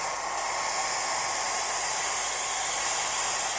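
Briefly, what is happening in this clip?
Handheld heat gun blowing hot air over wet epoxy resin to pop surface bubbles: a steady hiss with a faint whine.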